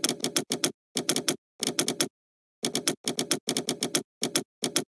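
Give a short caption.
Computer keyboard being typed on in quick bursts of keystrokes with short pauses between, the sound cutting out completely in each pause.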